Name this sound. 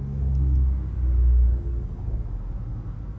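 rumble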